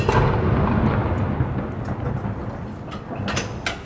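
Rolling echo of a saluting gun's blank shot from an L118 105 mm light gun, a low rumble that fades steadily away. A few light clicks near the end.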